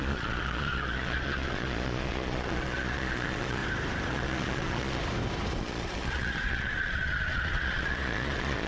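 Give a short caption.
Sodi SR4 rental kart's 390cc single-cylinder four-stroke engine running at race pace, dropping and climbing in pitch through the corners, with heavy wind rumble on the microphone.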